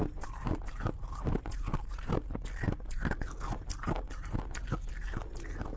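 Close-miked chewing of frozen buckwheat reshaped ice: a steady run of crunches, about three to four a second, crunchy and powdery.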